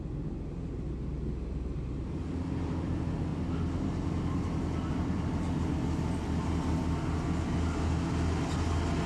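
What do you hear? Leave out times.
Diesel engines of two heavy tanker trucks, a UD Quester and a Hino 500, running as they approach, the sound growing steadily louder.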